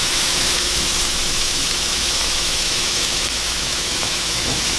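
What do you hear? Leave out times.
Striped bass fillets sizzling steadily on a hot flat-top griddle as they blacken.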